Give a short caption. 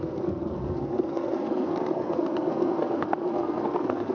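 A 1 1/2-inch-scale ride-on miniature train running along its track, heard from a car of the train: a steady running noise with a constant hum and scattered light clicks.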